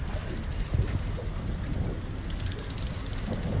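Steady low rumble of wind buffeting the camera microphone aboard a small boat on open water, with faint rapid clicking about two and a half seconds in.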